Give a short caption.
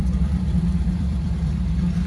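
1970 Chevrolet C10 pickup's 350 cubic-inch V8 idling steadily.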